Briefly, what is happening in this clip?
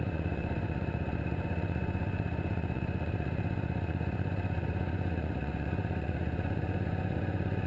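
Suzuki Boulevard C90T V-twin cruiser motorcycle running steadily at road speed, heard from a camera mounted on the bike.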